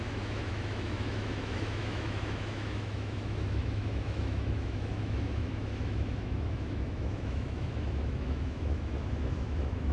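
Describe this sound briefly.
Low steady drone of a passing cargo ship, mixed with wind rumbling on the microphone and water washing against the bank.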